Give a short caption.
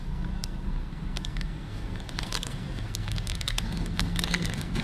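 Plastic snack bag crinkling as hands turn and squeeze it.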